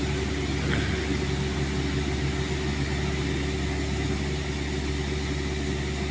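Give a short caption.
Diesel engine of a small tracked excavator idling steadily.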